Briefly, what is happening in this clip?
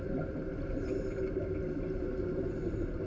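Underwater recording: a steady low rumble with the bubbling of a scuba diver's exhalations, and scattered light clicks and knocks from gear being handled.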